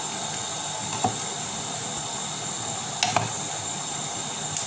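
Steady background hiss with a few light clicks and taps from hands handling green chillies on a plate.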